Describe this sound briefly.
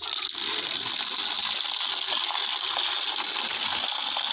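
Water pouring in a thin steady stream into a steel bowl of cut fish pieces, filling it to wash the fish.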